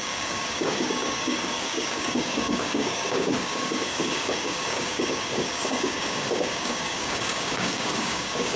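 Kittens play-fighting on carpet: irregular soft thumps and scuffling as they tumble and chase, over a steady background hiss, with one sharper click about seven and a half seconds in.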